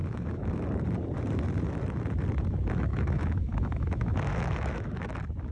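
Wind buffeting the microphone of a phone on a moving motorcycle, over the steady rumble of the motorcycle and the road.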